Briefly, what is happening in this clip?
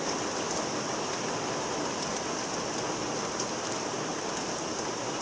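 Heavy rain falling steadily in a thunderstorm downpour, an even hiss with faint scattered ticks of nearby drops.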